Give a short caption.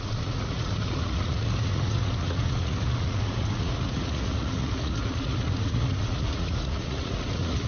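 A fishing boat's engine and deck machinery running steadily with a low hum, under a broad rush of noise.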